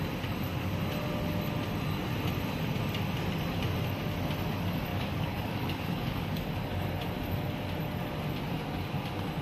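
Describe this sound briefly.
DABA DBZS servo-driven label finishing machine with silkscreen and hot-foil units running: a steady mechanical hum and whir of rollers and drives, with a faint whine that comes and goes.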